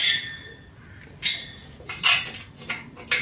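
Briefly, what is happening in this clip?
Spanner and metal fittings clinking while the clamp strap and bolts of an MTZ tractor's fuel tank are worked by hand: a string of a dozen or so sharp metallic taps and clicks.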